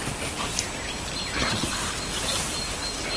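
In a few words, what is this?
dog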